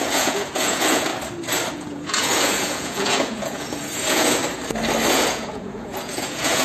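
Metal clinking and scraping of an exhaust silencer and its mounting hardware being handled and fitted to the bracket, with a hand tool working a bolt. The sound comes in uneven bursts about once a second.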